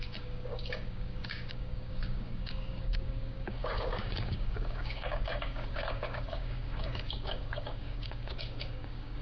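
Small plastic clicks, taps and rustling as Barbie dolls and toy accessories are handled and moved about, with a longer rustle about three and a half seconds in. A steady low hum runs beneath.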